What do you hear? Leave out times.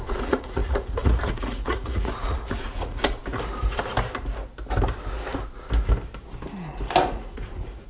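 Paper towel wiping the inside of a hot-air popcorn popper.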